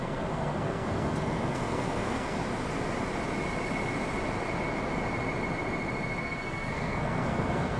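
Steady factory machinery noise, an even rumble and hiss, with a thin high whine that sets in about three seconds in and fades out near the end.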